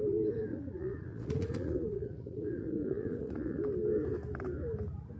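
Several domestic fantail pigeons cooing at once, their low coos overlapping without a break, with a few brief clicks.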